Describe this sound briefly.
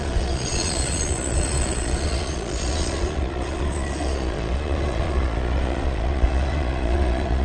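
CSX autorack freight train rolling past.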